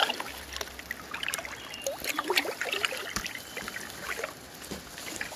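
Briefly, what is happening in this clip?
Kayak paddle strokes on calm lake water.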